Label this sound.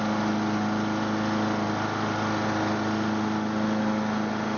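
lawn mower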